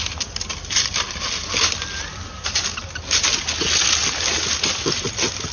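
Irregular rustling and crackling in dry leaf litter, loudest about three seconds in, with a brief faint bird chirp about one and a half seconds in.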